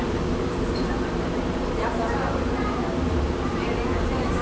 Soundscapes > Urban
Public address system announcing arrival to División del Norte train station in Guadalajara, México.